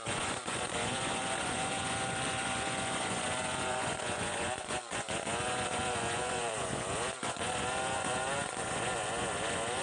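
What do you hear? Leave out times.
Stihl 070 two-stroke chainsaw cutting into a big tree trunk.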